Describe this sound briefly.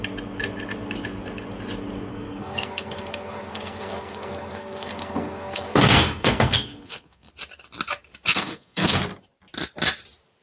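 Aviation tin snips cutting a thin galvanized sheet-metal plate in short, crisp snips, spread out with pauses.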